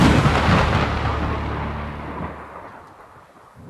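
A deep cinematic boom with a long rumbling tail that fades away over about three seconds, ending a hard-rock intro over its last held low notes. There is a short sharp knock near the end.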